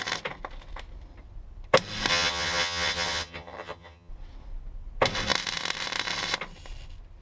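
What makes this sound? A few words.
MIG welder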